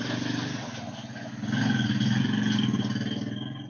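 Motor engine noise coming through a video-call microphone: a rumble that swells again about halfway through and dies away near the end.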